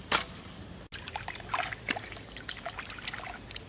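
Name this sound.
water splashing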